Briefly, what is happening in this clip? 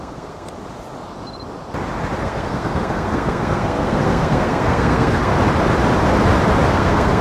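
A waterfall and river rushing: a steady, dense roar of falling water.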